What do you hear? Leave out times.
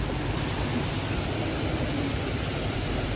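Fast-flowing creek rushing over rocks: a steady, even rushing noise.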